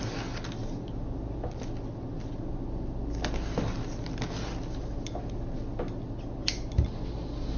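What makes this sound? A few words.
scissors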